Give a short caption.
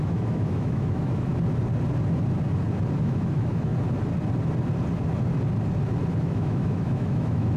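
Steady cabin noise of a Boeing 777-200ER in cruise: the even, low-pitched rush of engines and airflow heard from an economy seat, unchanging throughout.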